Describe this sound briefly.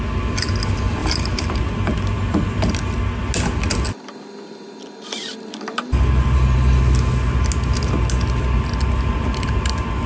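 Small clicks, taps and rustles of hands working copper wires onto the screw terminals of a stacked light switch, some clicks sharp and scattered, over a faint low hum that comes and goes.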